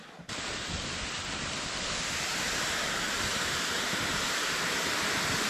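Plastic Jet Sled loaded with ice augers dragged over snow: a steady hissing scrape that starts abruptly about half a second in.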